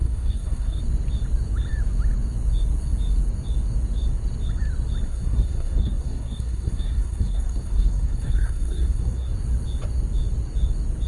Soundscapes > Urban
AMBSea-Summer Predawn along Intracoastal Waterway, waves lapping, fish jumping, crickets, frogs, passing traffic, passing boat, 445AM QCF Gulf Shores Alabama Zoom F3 with LCT 440 Pure
Predawn along the Instracoastal Waterway. Crickets, waves lapping, passing traffic, passing boat traffic, 4:45AM